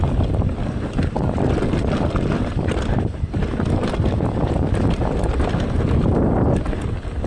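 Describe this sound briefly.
Mountain bike riding fast down a dirt forest trail: wind buffeting the action camera's microphone, with the tyres rolling over dirt and roots and the bike knocking and rattling over the bumps.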